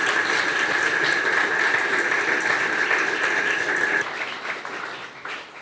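Audience applauding steadily, then dying away over the last second or two. A steady high-pitched tone runs under the clapping and stops about two-thirds of the way through.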